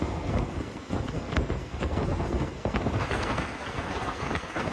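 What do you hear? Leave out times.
Ordinary passenger train running, heard from on board: a loud, dense rushing noise full of crackling buffets.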